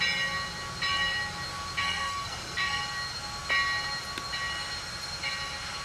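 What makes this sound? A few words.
steam locomotive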